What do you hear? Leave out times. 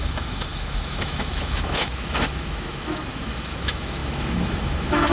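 Metal clicks, clinks and short scrapes from a hex key working the blade-clamp screws of an old Hitachi electric planer's cutter drum, with the drum and loose bolts knocking on a metal workbench. A few sharp single clicks stand out, over a low steady hum.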